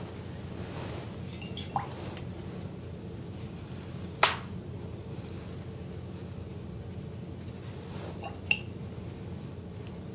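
Three light clinks of painting tools against glass, about one and a half, four and a half and eight and a half seconds in, the middle one the loudest, over a steady low hum.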